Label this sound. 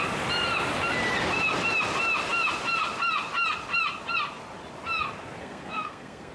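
gull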